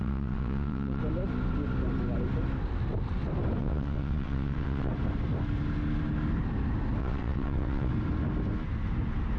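Yamaha RX100's two-stroke single-cylinder engine running steadily at road speed, with wind on the microphone.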